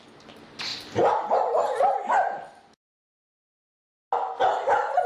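A dog yipping and barking in quick runs of short calls, broken by about a second and a half of dead silence in the middle.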